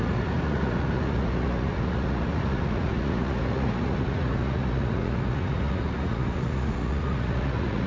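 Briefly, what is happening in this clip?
Ikarus C42 microlight's Rotax four-cylinder engine and propeller droning steadily in the cockpit.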